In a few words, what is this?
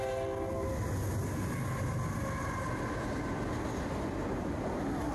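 freight train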